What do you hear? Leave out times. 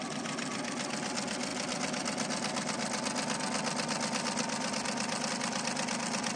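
Antique Singer Sphinx portable sewing machine run by its electric motor at a steady speed: a steady motor whine under a fast, even clatter of the needle mechanism.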